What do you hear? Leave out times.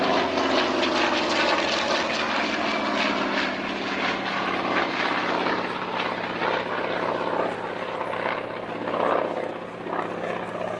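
Douglas AD-4N Skyraider's 18-cylinder twin-row radial engine (Wright R-3350) and propeller running at display power as the aircraft flies past, the engine note falling in pitch as it goes by.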